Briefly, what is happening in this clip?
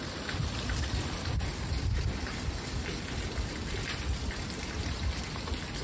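Ice rain falling: an even hiss of rain with many small scattered drop ticks, and a few low thumps.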